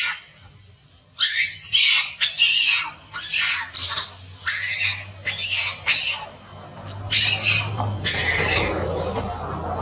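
Long-tailed macaque giving a rapid series of short, harsh, high-pitched screams, about a dozen in quick succession after a quiet first second, distress calls from a monkey being pinned down by a larger one.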